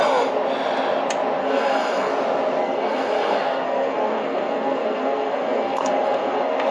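A couple of light clicks as small engine parts are handled and fitted by hand, over a steady background hum. Just after the start comes a brief, louder noise that falls in pitch.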